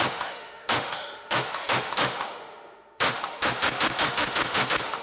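Atlas Gunworks Nyx, a 2011-pattern pistol, being fired: five shots roughly half a second apart, then, after a short pause, a fast string of about ten shots at around five a second. A metallic ring hangs after the first shots.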